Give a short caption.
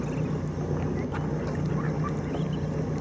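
Waterbirds calling faintly now and then over a steady low hum and constant background hiss.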